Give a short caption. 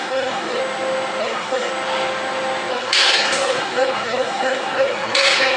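The wire cutter unit of a Tipman CTC-001 auto contact tip changer snipping the robot torch's welding wire.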